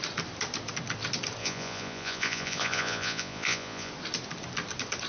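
Typing on a Logitech external keyboard: faint, irregular key clicks, with two louder key strikes a little past the middle.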